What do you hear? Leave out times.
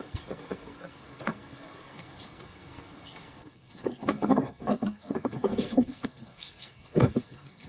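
Metal pipe clamps being set and tightened across a glued-up pine panel: scattered light clicks and knocks.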